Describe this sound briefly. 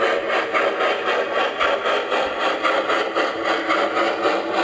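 O scale model steam locomotive's sound system chuffing in a steady, even rhythm as it pulls a freight train, mixed with the running noise of the train on the track.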